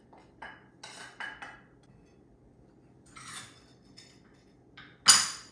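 Metal utensil and wooden spoon clinking and scraping against a cracked ceramic plate: a few light clinks in the first two seconds, a scrape a little past three seconds, then a loud clatter of dishware just past five seconds, followed by another.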